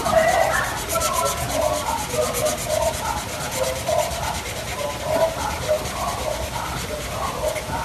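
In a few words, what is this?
marker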